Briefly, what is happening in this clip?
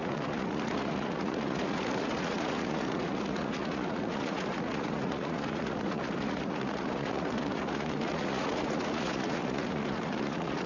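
Microlight trike's engine running with wind rushing over the microphone, a loud, steady drone as the trike comes in to land and rolls along the runway.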